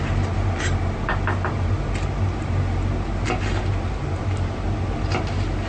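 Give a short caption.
Chef's knife cutting okra on a wooden cutting board.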